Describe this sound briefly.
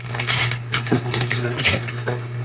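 Children eating tacos.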